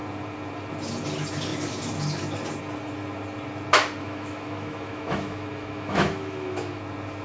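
Samsung Eco Bubble front-loading washing machine running with a steady hum. About half a second in, water rushes in for a couple of seconds, then come four sharp knocks, the loudest about three and a half seconds in.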